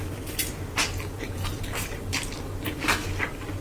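Chewing a mouthful of lo mein noodles: faint, irregular mouth clicks and smacks.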